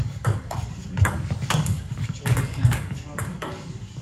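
Table tennis ball clicking back and forth off the bats and table in a rally, about two sharp knocks a second, stopping near the end as the point finishes.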